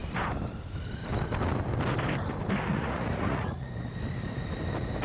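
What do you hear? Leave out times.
Triumph Tiger XC motorcycle's three-cylinder engine running while it is ridden over a rough dirt track.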